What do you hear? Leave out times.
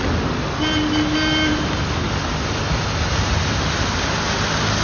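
Street sound in a downpour: traffic and rain on flooded roads.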